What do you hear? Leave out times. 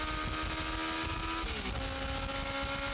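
Legends race car's Yamaha four-cylinder motorcycle engine at full throttle, heard from inside the cockpit, its pitch climbing through the gears with quick upshifts.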